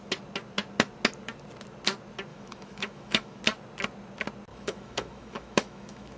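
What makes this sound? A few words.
rubber band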